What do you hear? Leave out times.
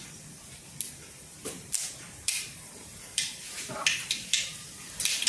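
Mustard seeds spluttering in hot coconut oil in a kadai, the tempering stage of a Kerala dish.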